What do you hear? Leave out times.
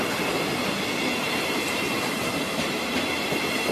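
Coal freight train's hopper wagons rolling steadily past, the wheels clattering over the rails with a continuous high-pitched squeal over the rumble.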